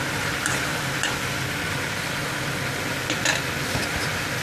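Chopped chana saag and chana dal sizzling steadily in a kadai on a gas stove, cooked down with very little water left. A few short light clicks and taps sound over the sizzle.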